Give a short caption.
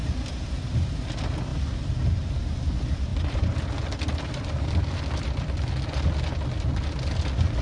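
Heavy rain pattering on a car's windshield and roof, heard from inside the cabin, over a steady low rumble of the car running on the wet road.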